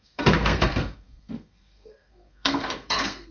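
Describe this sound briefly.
Kitchen things being handled, moved and set down: a series of knocks and clatters.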